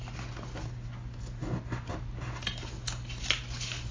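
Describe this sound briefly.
Scored cardstock being folded and creased by hand.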